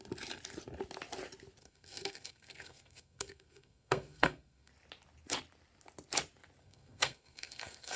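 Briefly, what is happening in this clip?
A large mass of soft pastel slime being kneaded, stretched and pressed by hand, giving irregular sticky crackles and pops.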